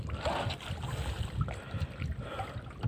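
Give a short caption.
Water lapping and splashing against a wooden boat's hull and a full, half-submerged fishing net bag, with a few short splashes, over a steady low rumble of wind on the microphone.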